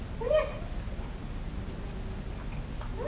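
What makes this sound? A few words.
pet animal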